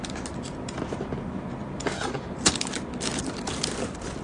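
Packing tape being peeled by hand off a cardboard box, with the cardboard flaps rustling as they come open: a faint crackling tear that picks up about two seconds in, with a few sharp clicks.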